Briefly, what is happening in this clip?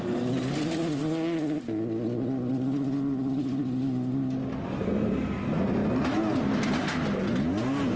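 Citroën DS3 rally car's engine revving hard through gear changes, with its pitch rising and falling, as it drives on a gravel stage. Later the engine sound carries on with swooping revs over a busier background.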